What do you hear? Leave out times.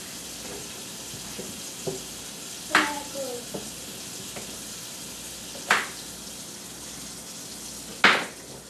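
Kitchen knife chopping carrots on a cutting board.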